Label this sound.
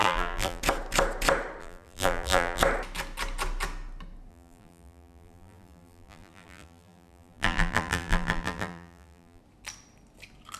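knife chopping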